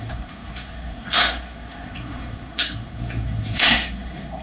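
Adjustable aluminum crutch being set for height: a few sharp metallic clicks and clacks as its push-button pins and tube sections are worked, the loudest about four seconds in, with fainter ticks between.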